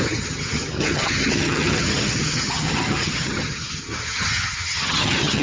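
Wind rushing over the phone's microphone, together with the steady hiss of snow sliding underneath, during a descent down a ski slope.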